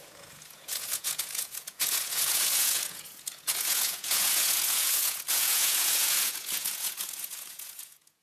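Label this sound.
plastic bag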